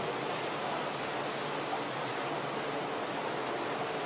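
Seawater churning and breaking around a small lifeboat dragged alongside a moving ship's hull: a steady, unbroken rush of water.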